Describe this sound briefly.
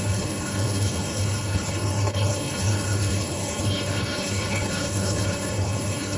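Small electric motor and Meccano gear train of a round-the-pole helicopter model, whirring and humming steadily.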